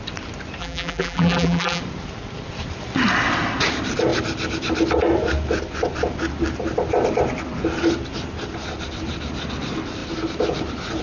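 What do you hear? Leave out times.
Cloth rubbing grease off the inner race, cage and balls of a CV joint, in quick scrubbing strokes.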